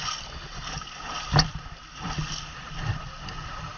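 Wind buffeting a phone microphone as a low, uneven rumble, with a sharp knock about one and a half seconds in and a couple of softer ones later.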